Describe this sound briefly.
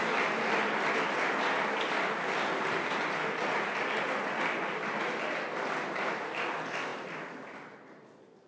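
Audience applauding.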